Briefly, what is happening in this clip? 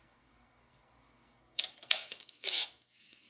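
Cordless drill driving bolts on the motor mount: a few clicks as the bit is set.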